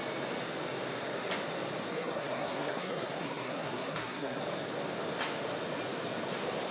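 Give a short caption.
Running-train sound.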